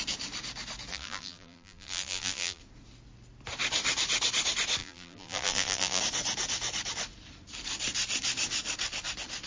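Nail file rubbing across a gel nail in quick, even, rhythmic strokes, smoothing the sidewalls and the underside of the free edge. The filing comes in four short runs with brief pauses between them.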